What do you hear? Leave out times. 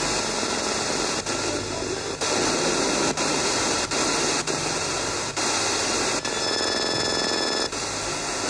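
FM static hissing from a Warata portable radio as its tuning dial is turned between stations, broken by frequent short clicks and brief snatches of broadcast voices as the dial passes stations.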